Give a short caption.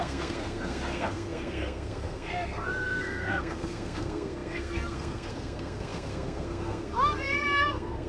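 Indistinct voices talking now and then over the steady low hum of a motorboat engine, with wind and water noise.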